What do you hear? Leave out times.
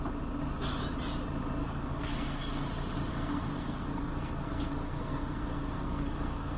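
Mercedes-Benz Citaro G C2 articulated city bus idling, its engine running steadily.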